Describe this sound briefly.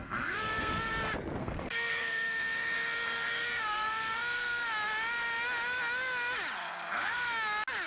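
Stihl chainsaw running at full throttle while cutting into a large red oak log.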